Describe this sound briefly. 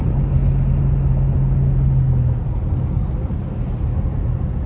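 Car engine droning with the defroster fan blowing and tyres on a wet road, heard from inside the cabin.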